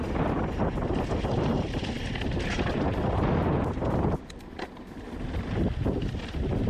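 Wind buffeting the microphone over the rumble and rattle of a hardtail mountain bike rolling fast over a bumpy dirt track. The noise drops briefly about four seconds in, then comes back.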